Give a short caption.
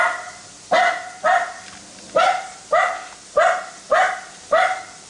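Recorded dog barking played through a Bluetooth speaker.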